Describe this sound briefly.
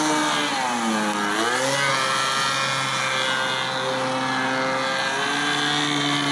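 Scratch-built fun fly RC model aeroplane's engine running in flight.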